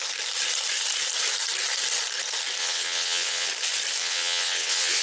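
Diced potatoes, carrots and celery sizzling steadily in a very hot enamelled cast iron Dutch oven, with a fine crackle throughout; the pan is still hot from browning chicken though the heat is off. A pepper mill is being twisted over the pot at the start.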